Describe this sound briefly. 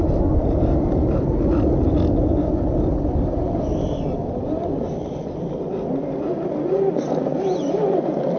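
Electric motor and geared drivetrain of an RC scale rock crawler whining as it climbs rock, the pitch sliding up and down continually with the throttle.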